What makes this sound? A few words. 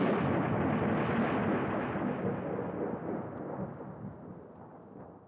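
rumble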